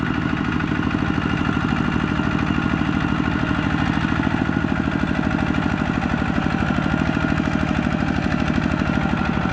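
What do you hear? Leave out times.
Kubota walking tractor's single-cylinder diesel engine chugging steadily as it pulls a trailer loaded with rice sacks through muddy field stubble. Its pace and loudness shift a few times as the load changes.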